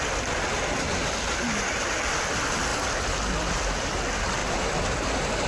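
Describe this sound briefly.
Steady rushing wash of sea water lapping against the shore and breakwater.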